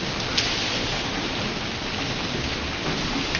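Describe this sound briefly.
A steady, even hiss with a few faint ticks scattered through it.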